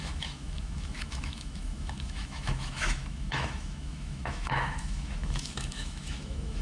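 Large chef's knife cutting through crisp pan-fried perilla leaf pancakes in rice-flour batter on a wooden chopping block: a string of crunchy cuts and sharp knocks of the blade on the wood, the loudest about four and a half seconds in.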